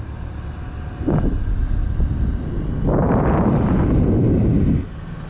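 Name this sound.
wind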